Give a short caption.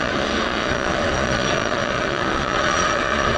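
Turbofan engines of a twin-engine jet airliner at takeoff thrust during the takeoff roll: a steady, loud jet noise with a high whining tone, as the plane accelerates away down the runway.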